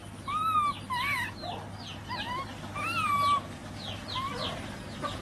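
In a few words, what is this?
monkey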